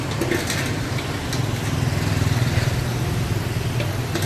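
Motorbikes and a car passing on the street, a steady engine hum that swells about two seconds in.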